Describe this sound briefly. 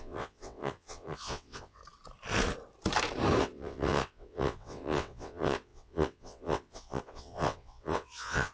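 Soft shaved ice, coloured purple, being bitten and chewed close to a clip-on microphone: a rapid, irregular run of crunches.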